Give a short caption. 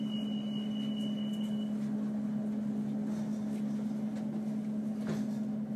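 Steady low hum of a train's onboard equipment, heard inside the passenger carriage while the train stands at the platform, its pitch unchanging.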